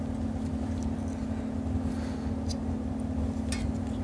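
A steady low electrical hum with a few faint, light clicks of small parts being handled.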